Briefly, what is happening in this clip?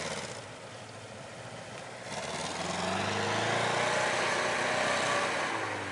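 Engine of a track-converted vehicle labouring through slush.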